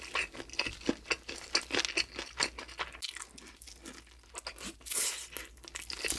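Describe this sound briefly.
Close-miked crunching and chewing of barbecue-glazed chicken.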